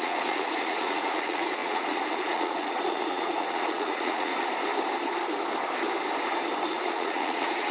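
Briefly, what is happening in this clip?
Steady cabin noise of a jet airliner in flight, heard from a seat over the wing: an even rush of engines and airflow with a few faint steady tones running through it.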